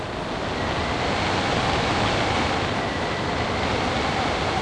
Storm Caught in Lift Shaft
This is a field recording of a storm howling inside the lift shaft of a five storey building.